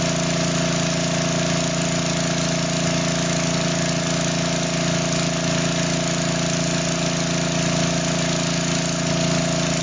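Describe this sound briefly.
Engine of a large water pump running steadily with a loud, even drone.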